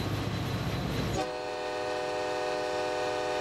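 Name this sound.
locomotive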